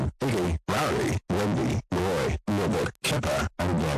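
A loud, distorted voice yelling in rage in short repeated bursts, about two a second, pushed to full volume.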